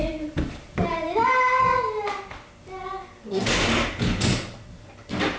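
A high-pitched voice making wordless calls that slide up and down in pitch, several in a row. About three and a half seconds in comes a short burst of rustling or clattering with a few knocks.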